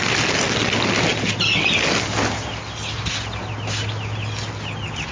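Plastic tarp rustling and flapping as it is pulled about on a wooden chick brooder, then a quick run of short high peeps, about four or five a second, from chicks.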